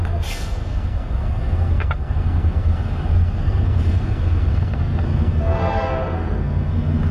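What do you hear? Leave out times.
A freight train rolls past on steel wheels. After a cut, an approaching diesel freight locomotive runs under load with a deep steady drone and sounds its air horn.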